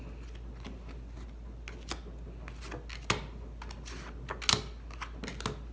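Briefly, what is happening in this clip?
Tarot and oracle cards being handled, pulled from decks and laid down on a wooden table: scattered faint taps and slaps.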